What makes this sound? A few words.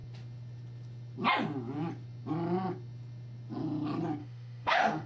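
dog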